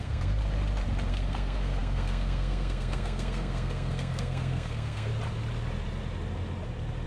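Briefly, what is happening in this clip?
Sherp amphibious ATV's diesel engine running under load as it drives through a snowy ditch and turns around.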